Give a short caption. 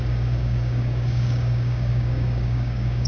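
Steady low hum.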